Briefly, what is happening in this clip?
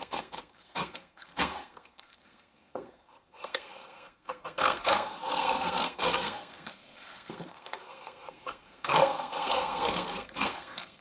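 Stanley No. 78 rabbet plane cutting a rabbet across the grain of a board, its spur cutter scoring the fibres ahead of the iron.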